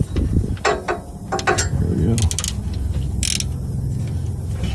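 Hand ratchet on a socket extension clicking in short, irregular bursts as it is swung back and forth, loosening a 15 mm starter mounting bolt.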